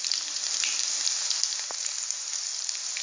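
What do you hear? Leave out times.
Crushed garlic frying in hot oil in a kadai: a steady high sizzle with many small crackling pops.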